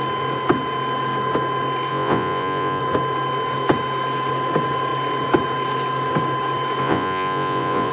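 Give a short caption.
Mortising machine running with a steady motor hum, its chisel repeatedly plunging into a hardwood door board to cut a long mortise.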